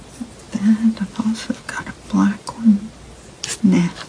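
A woman's quiet, half-whispered muttering in short broken phrases, with a light click near the end.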